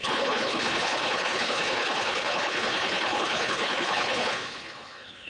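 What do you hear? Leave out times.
Starter motor cranking the Pontiac Firebird Trans Am's LT1 V8 with the fuel pump disabled, so it turns over without firing.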